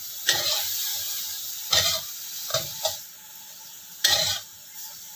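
Mixed greens and sausage stir-frying in a hot wok: a steady sizzle, broken by several sudden scrapes and clatters of the spatula tossing the food against the pan.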